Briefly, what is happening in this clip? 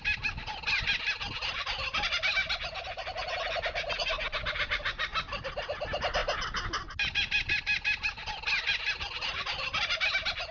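Young birds calling in a dense, rapid chatter of high cheeps.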